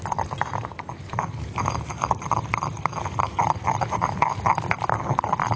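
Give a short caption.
Stone pestle pounding and mashing garlic, chili flakes, lemon juice and olive oil in a stone mortar.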